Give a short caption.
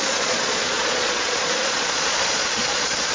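Three-rail model trains running on their track close by: a steady rushing hiss of wheels and motors that does not let up.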